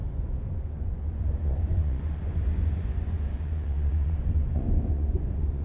Soundscapes > Urban
under bridge loop
A loop of the soundscape ambiance under a large freeway overpass. Looped using REAPER.
bridge, car, disembodied, loop, overpass, traffic, truck